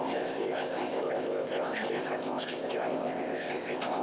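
Many people talking at once: the steady chatter of a crowd of guests in a room, with no single voice standing out.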